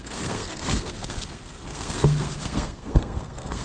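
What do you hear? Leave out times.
Cardboard boxes, paper and plastic bags rustling, crinkling and knocking against each other as a gloved hand rummages through them, in a continuous irregular clatter.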